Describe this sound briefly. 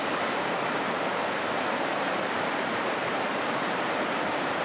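Flooded creek rushing over rocks in white-water rapids: a steady, even rush of water that does not change.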